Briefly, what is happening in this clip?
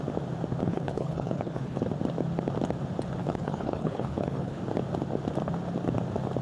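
Heavy rain pattering steadily and densely on a surface.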